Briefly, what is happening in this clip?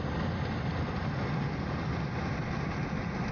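Old rice combine harvester's engine running steadily under load as the machine cuts through standing rice; its aged engine is what the owner calls 'panting' from age.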